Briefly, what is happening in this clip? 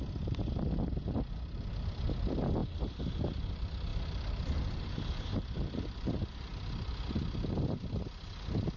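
Nuclear-powered icebreaker moving past through sea ice at close range. It makes a loud, continuous low rumble with irregular cracking and grinding as the ice breaks against the hull.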